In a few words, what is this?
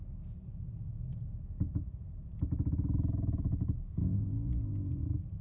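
car steering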